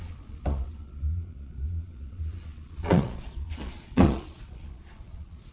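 Dull thumps, one about half a second in and two louder ones about a second apart past the middle, over a low rumble from the phone being handled.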